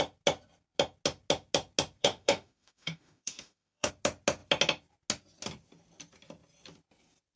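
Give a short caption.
Hand hammer striking red-hot steel on an anvil horn, forging a bar into a ring.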